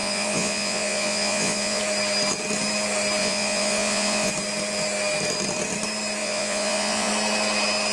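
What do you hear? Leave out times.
Maspion electric hand mixer running steadily at one constant pitch, its beaters whirring through thick cake batter in a glass bowl.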